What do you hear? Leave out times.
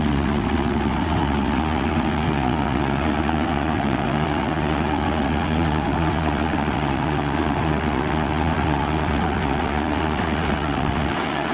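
Yanmar YM 348A tractor's diesel engine running steadily under load as it drives a rotovator through a flooded paddy field.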